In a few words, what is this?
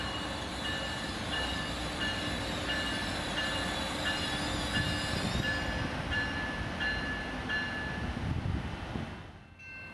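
crossing bell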